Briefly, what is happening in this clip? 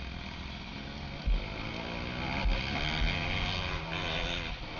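Honda CRF250 dirt bike's single-cylinder four-stroke engine through an HGS aftermarket exhaust, revving as it is ridden, its pitch rising and falling over and over with throttle and gear changes.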